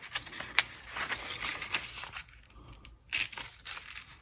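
A sharpened steel single-bevel broadhead slicing through a sheet of paper: a soft hissing rasp with a few crisp ticks of paper, then a second short cut a little after three seconds. This is a sharpness test of the freshly polished edge, which cuts right through the paper.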